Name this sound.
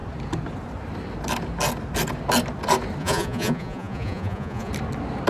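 screwdriver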